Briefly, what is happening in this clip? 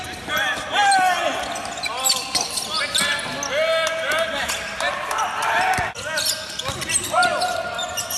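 Basketball practice on a hardwood court: the ball bouncing and being dribbled in irregular thuds, sneakers squeaking, and players calling out to each other.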